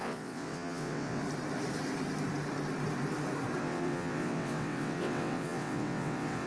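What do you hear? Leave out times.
Carrots and root vegetables sizzling steadily in a stainless steel sauté pan, their cooking water boiled away.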